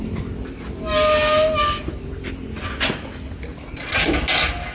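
Wild boar in a pen giving a high-pitched squeal lasting about a second, then a click and two short, loud, harsh noises near the end.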